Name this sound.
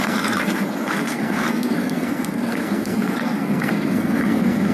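kick scooter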